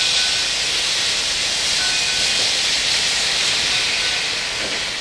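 Steady, loud hiss of a jet of steam blowing out low beside the driving wheels of Valley Railroad 1647, a Chinese-built steam locomotive, with faint brief whistling tones in it.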